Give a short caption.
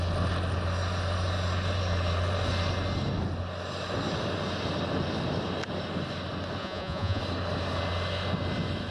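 Fendt 936 Vario tractor's six-cylinder diesel engine running steadily with a deep drone, working under the load of a nine-furrow plough in the ground.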